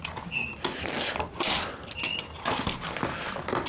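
Box cutter slicing and scraping through packing tape on a cardboard parcel: a string of short rasps and scratches, with a sharp click about one and a half seconds in.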